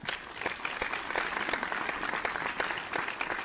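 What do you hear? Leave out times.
Crowd applause with many hands clapping at once.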